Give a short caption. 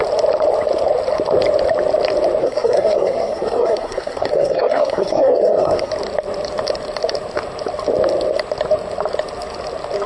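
Muffled underwater water noise picked up by a camera below the surface.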